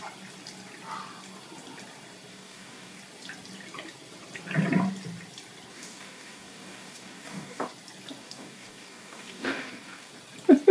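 A thin stream of tap water running from a faucet extender into a sink basin, faint and steady, and into a plastic cup near the end. A few short vocal sounds break in, one about four and a half seconds in and a quick run of them near the end, the loudest part.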